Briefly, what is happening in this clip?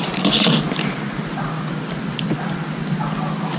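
Knife cutting a raw chicken into quarters on a cutting board.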